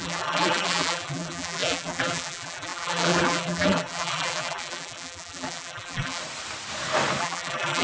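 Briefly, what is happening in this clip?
Foam-soaked sponges squeezed and kneaded by hand in thick soap suds.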